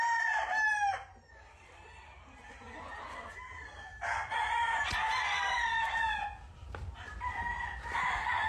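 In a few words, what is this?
rooster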